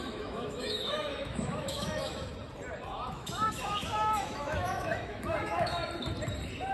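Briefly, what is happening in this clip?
Basketball game in a large gym: a ball bouncing on the hardwood floor, sneakers squeaking, and players calling out, all echoing in the hall.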